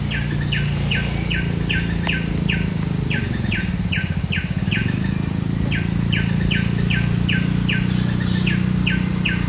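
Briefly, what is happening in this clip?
Tropical forest ambience.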